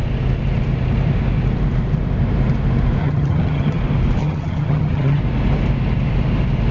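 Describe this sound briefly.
Scania coach's diesel engine and drivetrain heard from a seat near the rear of the passenger cabin: a steady low drone with road noise while cruising.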